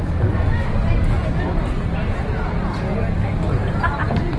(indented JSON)
{
  "title": "Dayu St., Hualien City - walking in the Street",
  "date": "2014-08-28 20:10:00",
  "description": "walking in the Street, Various shops voices, Tourists, Traffic Sound",
  "latitude": "23.98",
  "longitude": "121.61",
  "altitude": "13",
  "timezone": "Asia/Taipei"
}